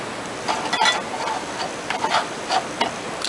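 A few faint, irregularly spaced clicks and small taps from a makeup brush and eyeshadow palette being handled.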